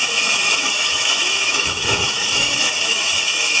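Motor-driven roller wheels of a robot ball-pickup prototype spinning steadily, giving a continuous high whir.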